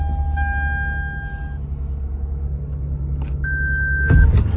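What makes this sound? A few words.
convertible roof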